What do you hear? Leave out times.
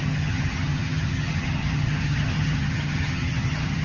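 Train at a station making a steady, loud low rumble.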